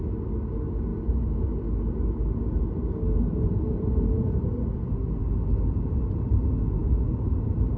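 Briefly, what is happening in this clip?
Steady low rumble of engine and airflow noise inside the cabin of a Boeing 737 MAX 8 with CFM LEAP-1B turbofans.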